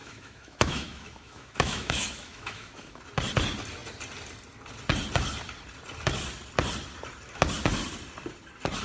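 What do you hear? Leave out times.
Boxing gloves punching a hanging heavy bag.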